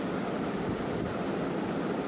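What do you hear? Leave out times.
Steady, even background hiss with no distinct strokes or clicks, like room noise from a fan or air conditioner.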